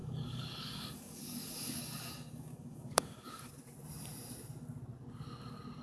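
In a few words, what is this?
breathing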